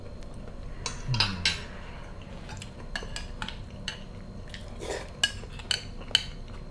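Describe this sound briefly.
Metal fork and spoon clinking and scraping against ceramic plates and a bowl while eating.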